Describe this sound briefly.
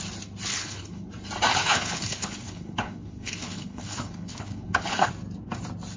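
Metal spoon scraping and clinking against a metal roasting tray as roasted butternut squash wedges are tossed in honey.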